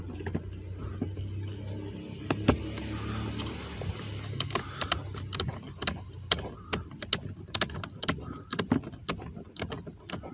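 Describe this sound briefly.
A screwdriver turning a small screw into the plastic cabin air filter cover, with many irregular clicks and knocks of metal tool on plastic.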